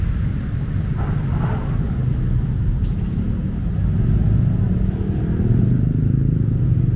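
Street traffic running close by: vehicle engines, including motorcycles and jeepneys, make a steady low drone that grows louder about four and a half seconds in, with a brief hiss midway.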